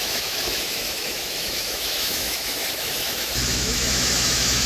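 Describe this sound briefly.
Steady hiss of rain and tyres on wet roads, with wind on the microphone. The sound jumps abruptly in level several times.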